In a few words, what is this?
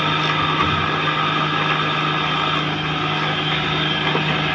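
wood planer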